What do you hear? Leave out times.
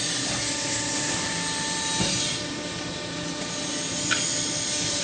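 Sunrise hydraulic ironworker with a CNC infeed feeder running through an automatic shearing cycle: a steady hum and whine from the hydraulics and feed drive, with a few sharp clanks as the shear cuts the steel plate.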